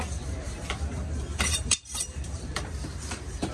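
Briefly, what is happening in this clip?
Heavy knife scraping scales off a large fish on a wooden block.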